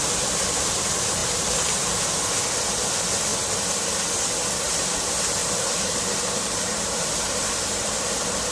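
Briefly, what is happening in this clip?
Muddy floodwater rushing steadily through a clogged concrete culvert grate as debris is cleared from its bars, with a few sharp clicks of debris and stick against the grate.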